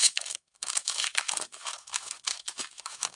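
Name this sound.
card pack wrapper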